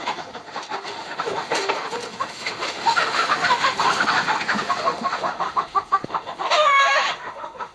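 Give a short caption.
Kitten meowing in distress again and again, short loud calls that rise and fall in pitch.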